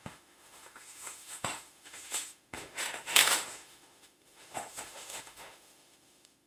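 Cardboard packing and bubble wrap being handled: scattered rustles, scrapes and light knocks, with one louder rustle about halfway through.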